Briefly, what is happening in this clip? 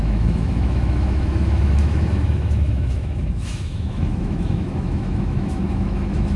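Isuzu Erga (KL-LV280L1) city bus's V8 diesel engine running under way, heard from inside the bus, its deep engine note swelling and easing as it changes pace.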